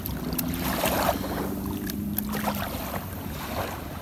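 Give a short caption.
Small waves lapping onto a sandy beach in irregular surges, mixed with water sloshing and dripping as wet sand is scooped from a shallow water-filled hole.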